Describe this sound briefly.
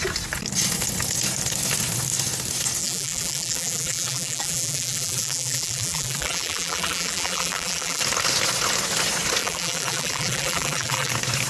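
Battered chicken pieces frying in hot oil, a crackling sizzle with metal tongs clicking as the pieces are turned and lifted out.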